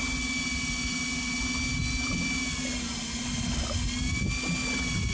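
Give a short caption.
Small fishing boat's engine running steadily, a constant hum with a higher whine over it, with water splashing and knocking against the hull now and then.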